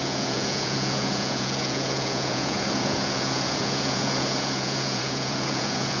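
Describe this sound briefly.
Helicopter running steadily on the ground: a constant drone of turbine and rotor with a steady high whine above it.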